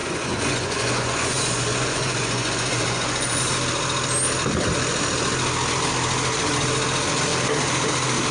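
Side-loading garbage truck running steadily while its lifting arm works the wheelie bins, with a sharp clunk about four seconds in and a few lighter clunks near the end.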